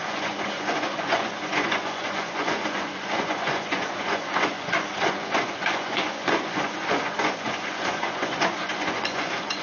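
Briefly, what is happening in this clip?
Edesa Eco Princess L511 front-loading washing machine tumbling its drum during a rinse: the motor runs while the wet load falls with many sharp clicks and knocks.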